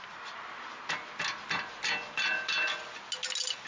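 A steel Allen key tapping and knocking against the rear brake caliper carrier and its slide-pin bolts, pushing the bolts back. About six sharp metallic taps with a short ring, then a quick run of clinks near the end.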